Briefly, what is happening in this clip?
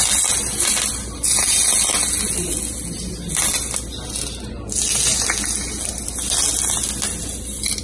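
Hot olive oil poured from a saucepan over raw tuna sashimi and green onions, sizzling and crackling as it hits.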